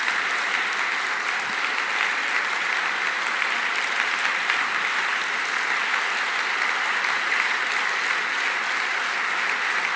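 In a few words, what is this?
audience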